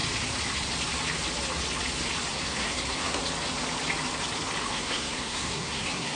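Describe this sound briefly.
Steady hiss and faint crackle of cooking on an electric stove: a pot of broth on the boil and a frying pan of oil sizzling.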